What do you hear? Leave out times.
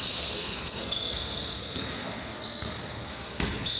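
Basketball dribbled on a hard gym floor, with repeated thuds over steady crowd-and-court noise in an echoing hall.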